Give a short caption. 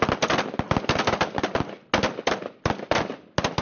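Rapid gunfire from several M4-pattern carbines shooting at once: dense, overlapping shots in strings with short pauses.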